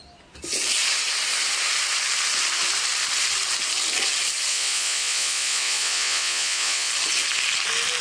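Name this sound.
frying food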